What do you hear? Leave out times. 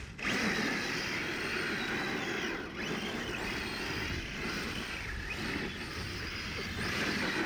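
Radio-controlled monster truck driving through fallen leaves: the motor and drivetrain whine, rising and falling with the throttle, over the crunch and rustle of leaves churned up by the tyres.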